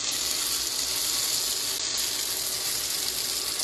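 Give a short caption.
Scallions and onions frying in oil in a nonstick pan for panjeon (Korean scallion pancake), a steady sizzling hiss.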